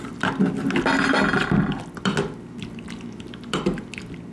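Metal spoon scraping and clinking against a stainless steel bowl while stirring chunks of raw fish and seafood in their lime-juice marinade: irregular knocks, with a longer run of scraping about a second in.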